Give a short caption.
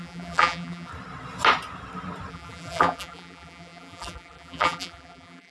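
Kitchen knife chopping a carrot on a wooden cutting board, each stroke a sharp knock of the blade on the board. A few slow, spaced chops.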